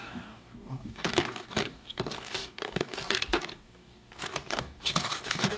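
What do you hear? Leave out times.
Clip-lead wires of an electroacupuncture unit handled and untangled by hand, making an irregular run of rustling, crinkling and clicking noises.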